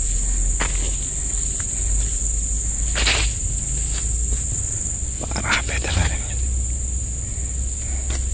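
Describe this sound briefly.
Steady, high-pitched insect chorus over a low rumble, with a few footsteps on a dirt track.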